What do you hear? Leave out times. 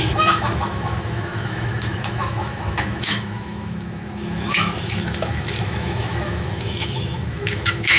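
A hen's egg tapped against a plastic bowl and its shell cracked and pulled apart by hand: a scatter of sharp taps and cracks.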